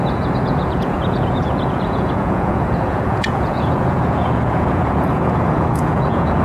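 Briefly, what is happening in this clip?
Steady low rumble of outdoor background noise, growing gradually louder.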